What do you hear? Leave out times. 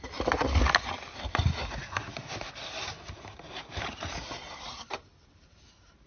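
Plastic wrapping and cardboard packaging rustling and scraping as items are handled and lifted out of the box.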